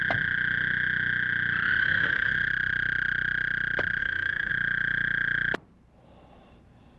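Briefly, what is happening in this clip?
Steady high-pitched trilling of frogs, with a few faint clicks.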